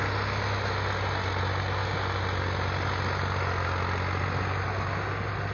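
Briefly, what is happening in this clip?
Farm tractor diesel engines running steadily under load while pulling tillage implements through the soil: a steady low engine hum with a broad rushing noise over it.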